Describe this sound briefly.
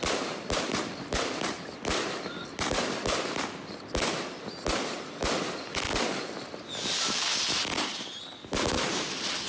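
A 100-shot consumer firework cake firing its shots in quick succession.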